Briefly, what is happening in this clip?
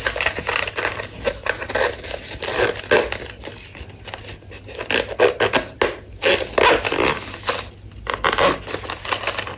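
Hardshell pencil cases being handled: a zipper being drawn and the cases scraping, rasping and clicking in irregular bursts.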